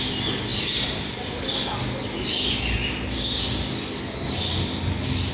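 A bird chirping over and over, a short high chirp roughly once a second, over a low steady hum.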